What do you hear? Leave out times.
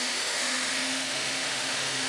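Electric router with a bearing-guided trim bit cutting along the edge of a wooden rocker, a steady high whine.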